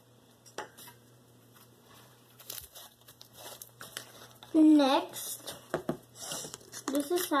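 Soft pink slime being stretched, folded and squished by hand, giving scattered clicks and crackles that grow busier toward the middle. A child's voice breaks in loudly about four and a half seconds in and again near the end.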